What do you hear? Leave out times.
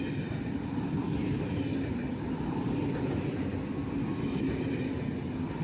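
Three trains passing in turn, each clip cut off abruptly. First a passenger train rumbling past.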